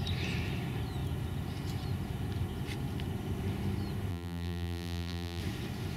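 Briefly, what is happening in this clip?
Outdoor background: a steady low rumble.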